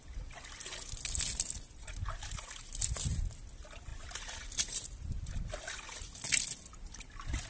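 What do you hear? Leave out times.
Hands being rinsed with water.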